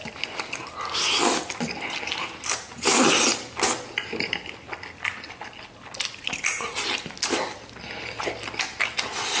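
A man biting into and chewing a large slice of braised pork belly (ba zi rou) with rice, the chewing coming in uneven bursts, loudest about three seconds in.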